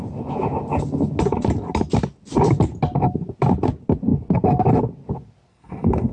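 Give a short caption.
Irregular bumps, rubbing and knocks from a phone camera being handled and repositioned close to the microphone, with clinks of a steel wrench on the starter's mounting bolts, broken by a few short pauses.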